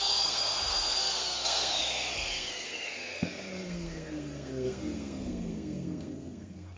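Handheld router running at full speed with a high whine, then switched off about a second in and spinning down, its pitch falling steadily for several seconds.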